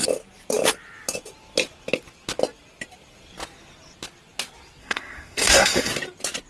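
A metal cooking pot tumbling and knocking across a rough concrete floor: a run of short knocks that come less and less often, then a loud burst of noise lasting under a second about five and a half seconds in.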